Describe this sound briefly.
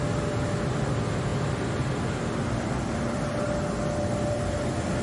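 Automatic car wash tunnel equipment running: a loud, constant wash of machine noise with a steady tone through it.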